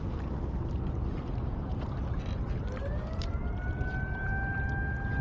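A siren winds up about three seconds in: its pitch rises for about a second, then holds one steady note. Underneath is a steady low rush of river current and wind.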